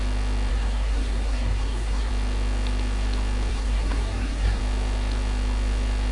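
Steady electrical mains hum picked up by the recording microphone, with a faint hiss and a few tiny scattered ticks.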